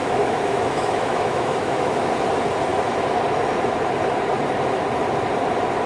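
Steady drone of factory machinery, a constant noise with a faint wavering hum running through it.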